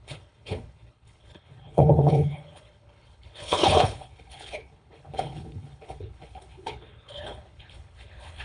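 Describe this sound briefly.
Household objects being handled during cleaning: scattered knocks, clicks and rubbing.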